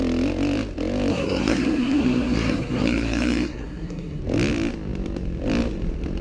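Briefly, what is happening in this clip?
Motocross dirt bike engine heard close from the rider's own camera, revving up and falling back again and again as it is ridden hard round the track, with clattering knocks from the bike over rough ground.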